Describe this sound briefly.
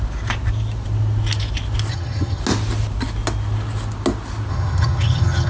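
Plastic cap of a gallon oil jug being twisted off and handled, giving several sharp plastic clicks.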